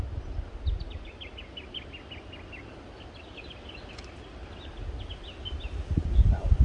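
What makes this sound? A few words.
bird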